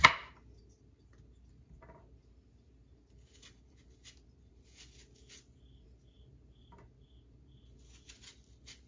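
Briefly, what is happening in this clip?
Kitchen knife cutting apples on a cutting board.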